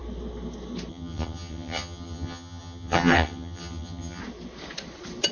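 A few light clicks, then a single loud clunk a little over two and a half seconds in: a stainless steel kettle set down on a glass-ceramic cooktop.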